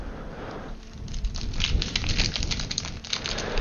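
Foil wrapper of a Prizm basketball trading card pack crinkling as it is handled and opened. Quiet at first, the crackle begins about a second in and grows louder.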